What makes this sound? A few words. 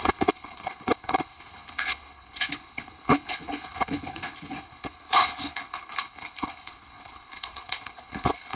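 handling noise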